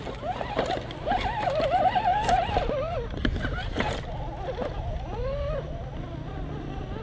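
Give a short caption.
Small electric RC rock crawler's motor and gear drive whining as it crawls over rocks and up loose wooden boards, with knocks of tyres and chassis on the wood.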